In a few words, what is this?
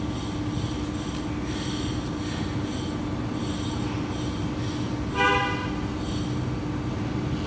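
horn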